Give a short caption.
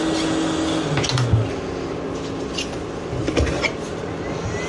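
Handheld hot-air blower running steadily with a faint motor hum, aimed at the phone's back glass to warm it, with several sharp clicks and knocks from handling.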